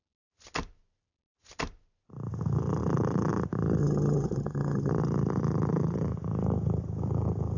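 Three short clicks about a second apart, then a domestic cat purring steadily for about five seconds, stopping abruptly near the end.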